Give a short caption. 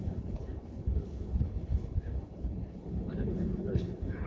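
Scattered shouts from players and people around an outdoor soccer field.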